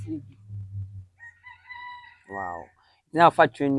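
A rooster crowing once in the distance: one long held call starting about one and a half seconds in, dropping to a lower, louder note at its end.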